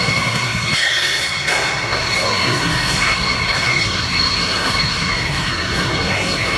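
Steady drone of construction machinery running inside the building: a low hum with several high whining tones over it, which dips briefly about a second in.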